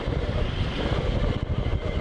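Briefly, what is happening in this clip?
Go-kart driven hard around an indoor track, heard from on board.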